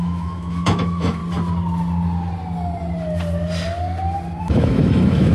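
A siren wailing, its pitch slowly rising and falling, over a steady low hum. About four seconds in, a louder rumble takes over.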